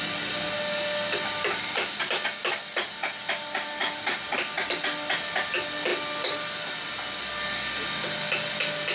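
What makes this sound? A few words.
hammer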